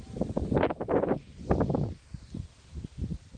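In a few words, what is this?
rustling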